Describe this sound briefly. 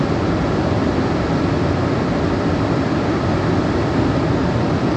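Steady rush of creek water flowing into a canyon pool, an even unbroken roar with no changes.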